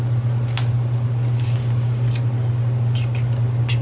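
A steady low hum under a few sharp clicks and light taps from a pen and a sticker sheet being handled on a paper planner page. The clicks bunch together near the end.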